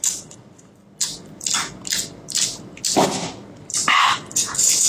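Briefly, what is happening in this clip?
Close-up eating sounds: a person biting, tearing and chewing a large piece of braised fatty meat, in irregular short smacks and crunches.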